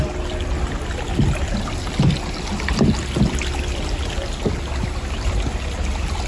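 Footsteps on a dirt trail: a handful of soft, irregular thumps over a steady low rumble of outdoor background noise.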